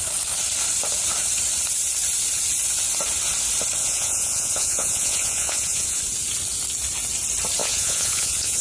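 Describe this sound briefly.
Small masala-coated river fish deep-frying in hot oil in an aluminium kadai: a steady, high sizzle, with a few faint clicks and scrapes as a slotted steel spoon stirs them.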